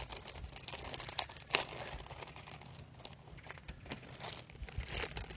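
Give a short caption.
Plastic food packaging crinkling and crackling as it is handled and torn open, in irregular bursts with a few sharper crackles.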